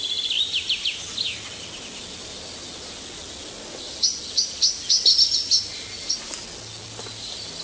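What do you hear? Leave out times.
Countryside ambience: birds chirping in several short, quick trills over a steady background hiss, with scattered clicks.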